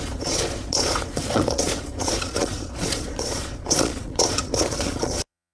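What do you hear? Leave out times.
Sliced shallots being tossed and squeezed by hand in a stainless steel bowl: a stream of crisp rustling and crackling with many sharp little clicks.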